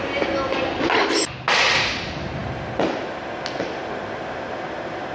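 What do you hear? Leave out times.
Softball bat striking balls off a batting tee: several sharp cracks.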